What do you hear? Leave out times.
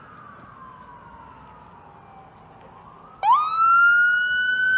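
Fire apparatus sirens wailing, several overlapping and faint.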